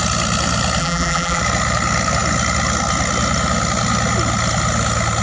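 Small boat's motor running steadily: an even engine hum with a fast, regular low pulse.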